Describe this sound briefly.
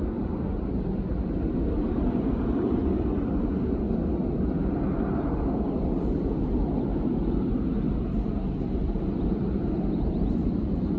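Jet engines of a departing Airbus A319 heard from the ground as the airliner climbs away: a steady deep rumble.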